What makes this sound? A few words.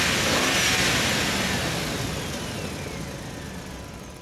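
engine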